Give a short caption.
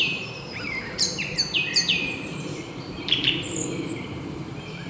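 Woodland songbirds singing and calling: many short chirps and whistled phrases.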